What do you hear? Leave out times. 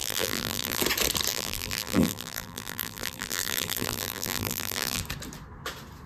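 Foil wrapper of a 2023 Donruss football card pack being torn open and crinkled by hand.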